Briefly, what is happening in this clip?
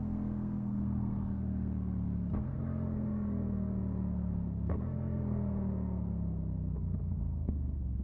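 Motorcycle engine under way, pitch climbing slowly as it pulls through a gear.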